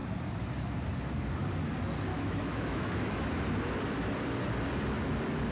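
Several BriSCA F1 stock cars' V8 engines running hard as they race round an indoor arena, a loud, steady, dense engine noise inside a large hall.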